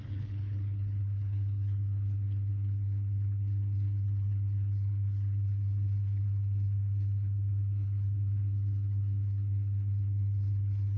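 A steady, loud low hum: one unchanging deep tone with a fainter higher overtone.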